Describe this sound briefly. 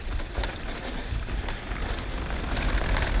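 Specialized Demo 8 downhill mountain bike ridden fast down a dirt trail: a steady rush of tyre noise on dirt and gravel with a low rumble, and scattered sharp knocks and rattles as the bike hits bumps and rocks.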